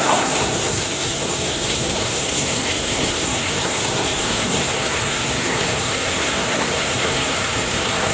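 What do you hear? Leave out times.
Tap water running into a plastic washbasin.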